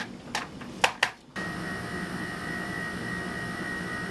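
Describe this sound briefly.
Lab bench noise.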